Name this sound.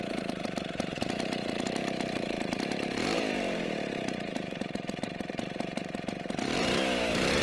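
chainsaw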